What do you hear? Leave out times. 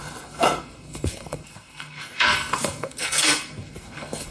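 Dishes and utensils clattering: a handful of separate knocks and scrapes.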